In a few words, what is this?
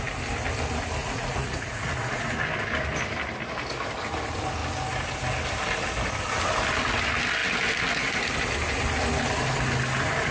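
toy train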